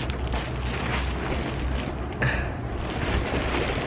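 Clear plastic wrapping and a black plastic bag crinkling and rustling as they are handled, with a sharper, louder crackle about two and a half seconds in, over a steady low hum.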